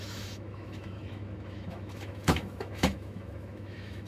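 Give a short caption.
Steady low hum of a running electric fan.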